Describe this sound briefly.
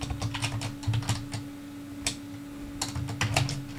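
Computer keyboard typing, faint, in irregular bursts of keystrokes with short pauses between them.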